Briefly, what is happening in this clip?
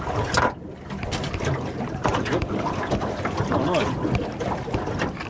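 Wind buffeting the microphone and water moving against a small boat's hull.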